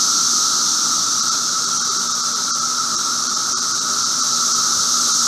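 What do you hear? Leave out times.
Chorus of Brood V seventeen-year periodical cicadas (Magicicada).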